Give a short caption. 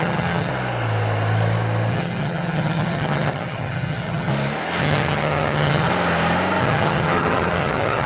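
Land Rover Defender 90 engine revving up and falling back again and again as the truck works through deep snow.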